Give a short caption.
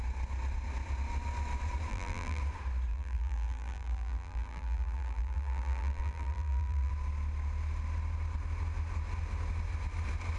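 Go-kart heard from its own onboard camera while lapping at speed: a heavy, steady low rumble with a whine that climbs and falls with speed.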